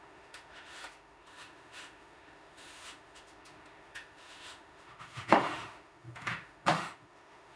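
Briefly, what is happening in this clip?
Apples being worked by hand on a wooden board: scattered light knife clicks and a couple of sharp knocks.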